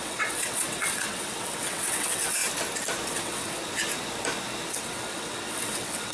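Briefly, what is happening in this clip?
Scattered light clicks, taps and rubbing of thin wooden kit parts being handled and pressed together by hand.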